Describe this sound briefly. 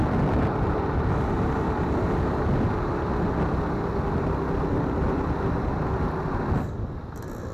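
Motorcycle engine running steadily while riding along a road, with wind and road noise over the microphone.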